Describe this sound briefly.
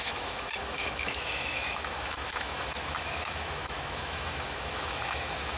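Scattered light plastic clicks and taps from the detached front panel of a Yaesu FT-857D radio being handled and worked onto its plastic mounting bracket.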